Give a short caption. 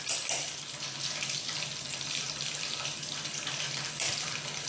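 Steady sizzling hiss of hot oil frying batter-coated mussels.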